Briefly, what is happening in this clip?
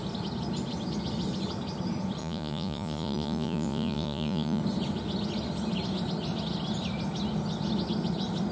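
Small songbirds chirping and twittering in rapid, high, dense calls over a steady low hum.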